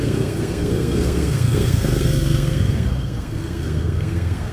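A motor vehicle's engine running close by, swelling in the middle and easing off in the second half, like a vehicle passing on the street.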